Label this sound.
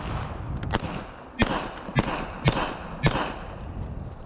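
pistol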